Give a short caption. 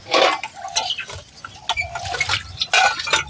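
Enamel mugs, plates and metal basins clinking and knocking together as dishes are washed and set down.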